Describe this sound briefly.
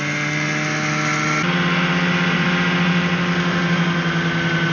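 Snowmobile engine running steadily while riding over snow, its pitch drifting slightly with speed.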